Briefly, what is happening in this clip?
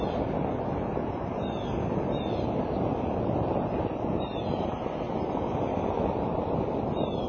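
Wind buffeting an outdoor webcam microphone, a steady rushing that swells and eases.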